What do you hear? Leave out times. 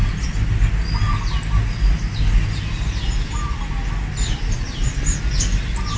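Small birds chirping and calling.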